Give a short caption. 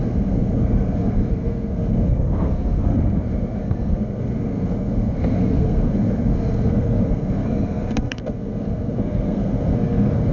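Wind rushing over the microphone during a fast downhill descent: a loud, steady low rumble with a few brief clicks.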